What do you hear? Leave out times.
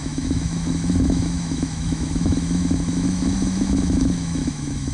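KTM Freeride 350's single-cylinder four-stroke engine running under way on a rough dirt trail.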